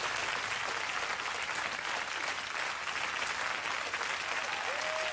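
Studio audience applauding steadily, with a cheer or two near the end.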